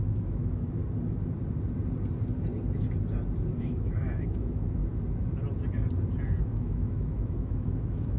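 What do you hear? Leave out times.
Steady low rumble of a car's engine and tyres on an asphalt road, heard from inside the moving car's cabin.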